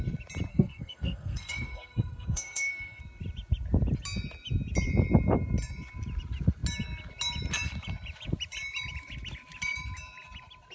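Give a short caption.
Ducklings and baby chicks peeping, many short high calls overlapping throughout, over an uneven low rumble on the microphone.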